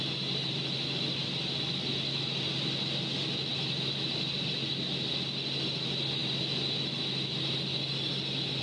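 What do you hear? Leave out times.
Helicopter in flight heard from inside the cabin: a loud, steady drone of engine and rotors with a steady high whine over it, unchanging throughout.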